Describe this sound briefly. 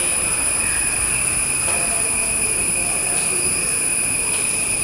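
Whiteboard marker squeaking faintly in short strokes as it writes, over a steady high-pitched background drone.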